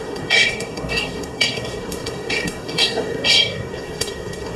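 Metal spatula scraping and clinking on an iron tava, stirring dry-roasting spices and garlic, in about six irregular strokes that each ring briefly. A faint steady hum runs underneath.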